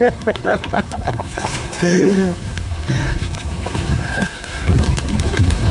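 A man laughing in a quick run of fading bursts, then a couple of short vocal sounds. In the last two seconds there is a low, uneven rumble of wind on the microphone.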